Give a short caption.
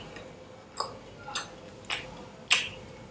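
Close-up chewing of a crisp fried momo.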